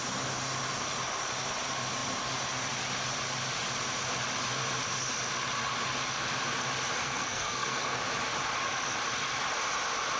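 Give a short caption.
Lockheed L-188 Electra's Allison turboprop engines running on the ground during pushback: a loud, steady whine with high tones over a constant rush.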